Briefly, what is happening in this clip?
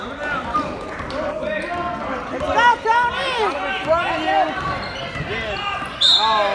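A basketball dribbling and bouncing on a hardwood gym court, mixed with indistinct shouts from players and spectators, all echoing in a large gymnasium.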